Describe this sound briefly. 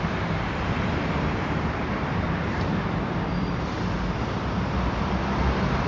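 Steady road traffic on a multi-lane city avenue: a continuous hiss of tyres and engines.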